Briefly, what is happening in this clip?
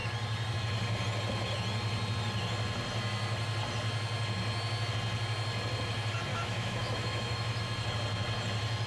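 TEVO Tornado FDM 3D printer running a print at 70 mm/s: a steady hum from its cooling fans and motors, with faint wavering whirs from the stepper motors as the print head and bed move.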